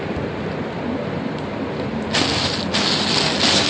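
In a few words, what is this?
plastic bag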